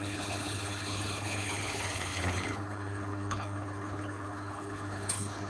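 Wood lathe running with a steady motor hum while a hand-held chisel cuts the spinning wood with a rasping hiss. The cutting stops about halfway through and leaves the lathe humming alone, with two short clicks later on.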